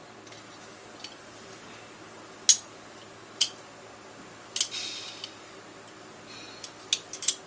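Sharp metallic clicks and clinks, about ten in scattered groups, from hand tools and fittings being handled while hooking up a water heater's supply lines, with a brief scrape about four and a half seconds in, over a steady low hum.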